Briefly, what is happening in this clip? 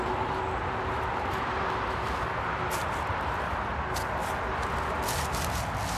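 Steady noise of road traffic going by, even and unbroken.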